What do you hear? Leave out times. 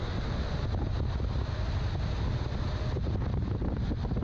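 Wind noise buffeting the microphone of a car-mounted camera, over the sound of the car's engine and tyres as it is driven at speed through an autocross course.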